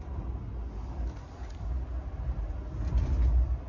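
Passenger train running at speed, heard from inside the carriage: a steady low rumble of the wheels and running gear, swelling louder about three seconds in.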